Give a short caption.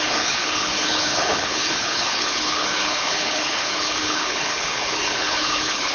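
Stick vacuum cleaner running steadily on a rug: a constant motor tone over a rushing hiss.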